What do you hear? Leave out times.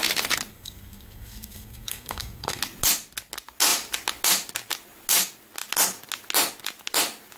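Kinder Joy egg's thin plastic wrapper and peel-off lid crinkling and tearing as fingers peel them, in irregular bursts with sharp plastic clicks between them.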